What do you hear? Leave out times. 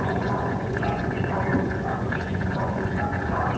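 Warm engine oil draining steadily out of a 2012 Mazda 3's oil pan in a free-flowing stream, with a faint steady hum underneath. The engine was warmed up first, so the oil flows out easily.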